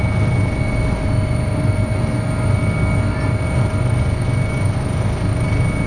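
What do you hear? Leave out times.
Helicopter's turbine engines and rotor running steadily as it comes in to land, heard from inside the passenger cabin.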